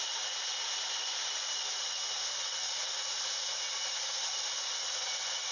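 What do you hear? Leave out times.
Sawmill band saw running and ripping wooden planks fed along its table, a loud, steady, high-pitched whine and hiss that does not let up.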